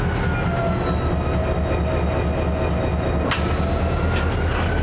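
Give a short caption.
Diesel locomotive working a rail yard.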